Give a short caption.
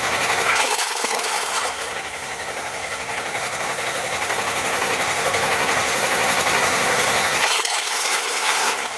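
Tractor engine running steadily with a rattly, knocking clatter while driving a tractor-mounted branch logger. The low rumble drops away and comes back several times.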